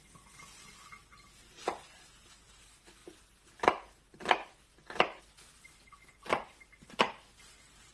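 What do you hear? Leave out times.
Kitchen knife chopping the bulb of a green onion on a wooden cutting board.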